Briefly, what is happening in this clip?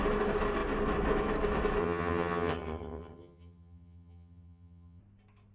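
Small bench drill running while drilling through a small steel pawl held in a vise.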